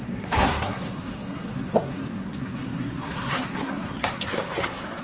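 Water splashing and sloshing in a pool as someone steps down into it, over a steady low hum, with one sharp noise about half a second in.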